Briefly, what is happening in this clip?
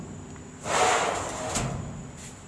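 Stainless steel cabinet drawer with a wire basket sliding out and back in on its metal runners, four strokes in all, each ending in a short knock as the drawer stops.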